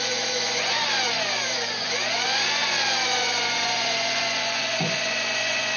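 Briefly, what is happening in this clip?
Corded hand drill's motor whining as a black-and-gold Würth drill bit cuts into the side of a grade 8 steel bolt.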